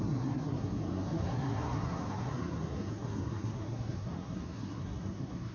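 A vehicle engine running with a steady low hum, slowly growing fainter.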